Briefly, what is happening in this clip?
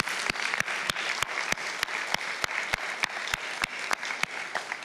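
Audience applauding.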